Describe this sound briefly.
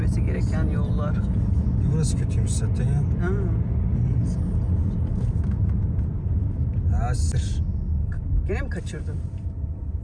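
Road noise inside a moving car: a steady low rumble of engine and tyres.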